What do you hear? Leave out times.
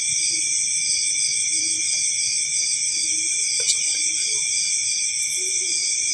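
Night chorus of crickets and other insects: a steady, dense trilling at several high pitches, one of them pulsing in an even rhythm.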